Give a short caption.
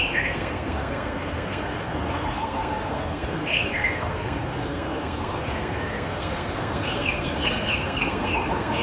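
Steady, high-pitched buzzing of insects.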